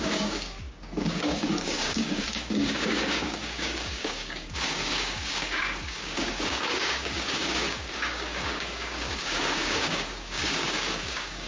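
Plastic bag and bubble wrap crinkling and rustling, with cardboard box handling, as a car grille is unpacked: irregular swells of rustle with scattered light knocks.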